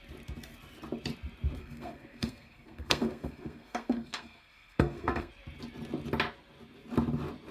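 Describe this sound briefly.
Plastic and metal parts of a Traxxas Revo rear suspension clicking and knocking as they are taken apart by hand on a wooden bench, with a small hand tool working on the assembly. The sounds come irregularly.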